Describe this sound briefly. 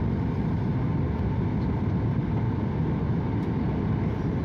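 Steady airliner cabin noise from the engines and the air rushing past, heard from a window seat during the climb after takeoff. A deep, even rumble runs throughout, with faint steady hums above it.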